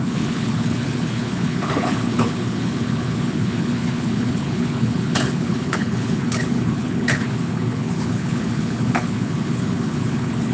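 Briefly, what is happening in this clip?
Sliced bottle gourd cooking in a wok over a gas burner, under a steady low hum.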